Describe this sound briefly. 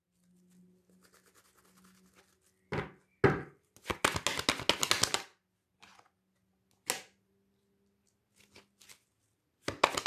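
A deck of oracle cards being shuffled by hand. There are a few single card taps and knocks early on.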